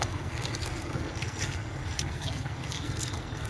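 Wind rumbling on the microphone over shallow river water rippling across a sandy bed, with faint scattered ticks of water.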